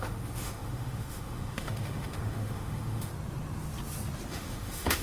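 Scattered light clicks and scuffs over a steady low hum in a small room, with one sharper click about four and a half seconds in.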